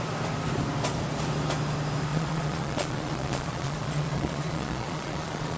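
Steady low hum and rumble of a moving motor vehicle, with a few light clicks scattered through it.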